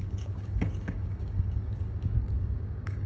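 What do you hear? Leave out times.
Dolphin splashing at the water's surface.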